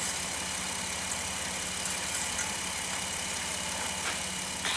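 A 2009 VW Routan's 3.8-litre V6 engine idling steadily, with two light clicks near the end.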